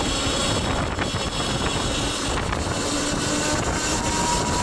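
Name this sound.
wind noise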